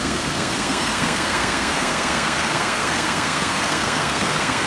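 Steady rushing of fast-running creek water.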